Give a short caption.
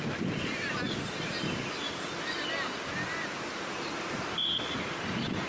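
Wind buffeting the microphone.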